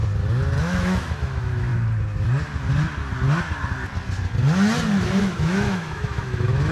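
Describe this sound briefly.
Two-stroke snowmobile engine revving in repeated throttle bursts, its pitch rising and falling with each one.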